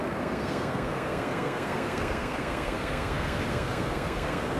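Ocean surf: a steady rush of small waves breaking and washing up onto a sandy beach.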